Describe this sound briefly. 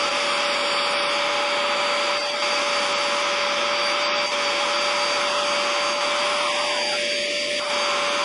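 Vacuum motor running steadily with a constant whine as its hose wand is drawn over the car's floor carpet.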